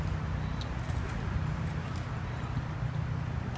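A steady low machine hum, with soft footsteps on dirt.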